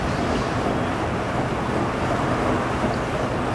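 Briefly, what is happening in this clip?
Coin-operated front-loading washing machine running, a steady rumble of its drum churning water and laundry.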